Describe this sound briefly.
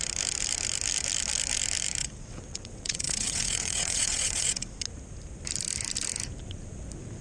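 Fishing reel being cranked in three spells, its gears whirring, as a catfish is reeled in to the bank.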